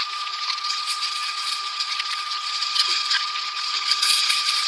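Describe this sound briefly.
Steady outdoor hiss picked up by a wildlife camera's microphone, with a constant high whine underneath and scattered small clicks and taps.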